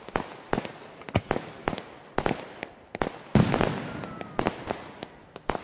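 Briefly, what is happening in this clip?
Fireworks display: a continuous barrage of sharp cracks and bangs from bursting shells.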